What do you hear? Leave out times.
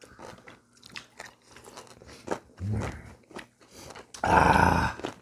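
People chewing food at the table, with many small wet clicks and crunches.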